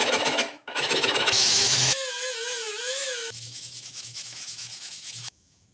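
Sandpaper scraping along a wooden tomahawk handle in several short bursts of scratchy strokes, with a wavering whine in the middle. The sound cuts off abruptly about five seconds in.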